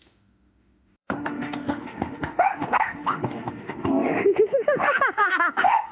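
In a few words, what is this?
dog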